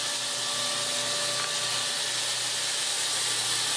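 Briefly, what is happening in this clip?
Corded electric handheld fogger (SuperHandy) running steadily, its blower motor forcing a fine mist out of the nozzle: a steady motor whine over a hiss.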